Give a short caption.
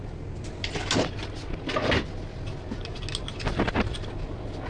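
Sharp metallic clicks and knocks of machine parts being handled and fitted into a Juki overlock sewing machine's housing, scattered through the stretch.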